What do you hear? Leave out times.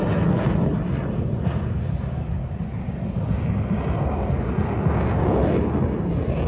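Fighter jet passing overhead.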